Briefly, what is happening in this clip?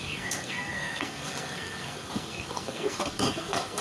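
About five scattered sharp clicks and knocks.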